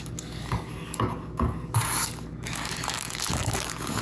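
Scissors cutting open the cellophane wrapper of a trading-card rack pack: a few sharp snips in the first two seconds, then a brief crinkle of the plastic.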